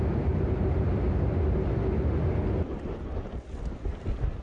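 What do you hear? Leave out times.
Wind buffeting the microphone over choppy, flood-swollen reservoir water, with waves slapping, and a steady low hum underneath.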